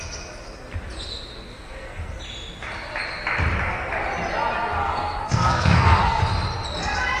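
A basketball bouncing on a wooden sports-hall floor during play, as irregular dull thumps, with voices from around the court.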